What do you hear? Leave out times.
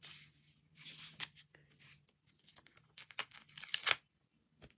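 Stickers being peeled by hand off their backing sheet: scattered short crackling peels and paper rustles.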